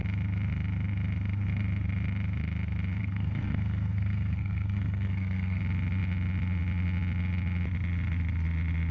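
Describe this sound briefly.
Motorcycle engine running steadily at cruising speed, heard from on the bike with wind rush.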